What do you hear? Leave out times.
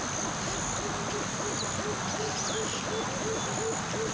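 Wildlife ambience.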